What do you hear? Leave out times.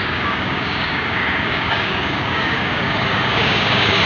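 Roadside ambience with crows cawing now and then.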